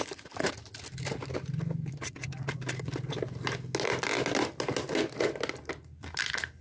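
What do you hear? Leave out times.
Plastic packaging being torn open and handled: clear plastic wrap and a thin black plastic bag crinkling and rustling, with short tearing bursts at irregular moments.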